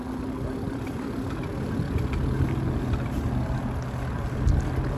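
Electric bike under way on pavement: a steady low hub-motor hum over tyre and wind noise.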